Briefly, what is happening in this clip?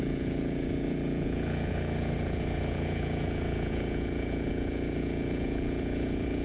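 KTM 1290 Super Adventure S's V-twin running through a Remus 8 exhaust while riding, the engine note shifting in pitch a few times as the throttle changes.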